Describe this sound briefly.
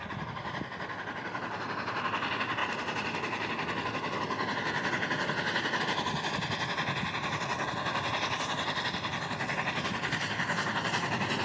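Union Pacific 844 steam locomotive and its passenger train rolling past: a steady rumble of wheels on rail. It grows a little louder as the engine draws near.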